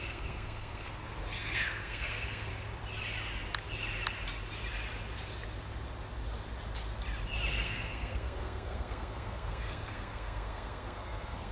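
Small birds chirping, short falling calls every second or two, over a steady low outdoor rumble, with a couple of faint clicks about three and a half seconds in.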